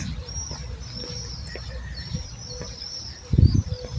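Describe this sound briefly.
Small birds chirping and twittering without a break.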